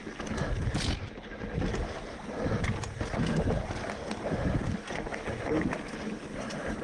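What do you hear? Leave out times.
Wind buffeting the microphone as a mountain bike rides a dirt trail, with irregular knocks and rattles from the bike as it bumps over the ground.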